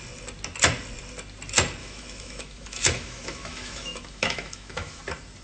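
Rotary telephone being dialled: a series of sharp mechanical clicks, about one a second.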